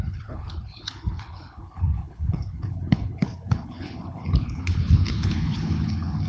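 A cat crunching dry kibble: scattered sharp crunches over a low, steady rumble.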